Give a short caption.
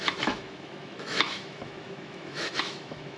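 A fillet knife cutting garlic and onion on a plastic cutting board.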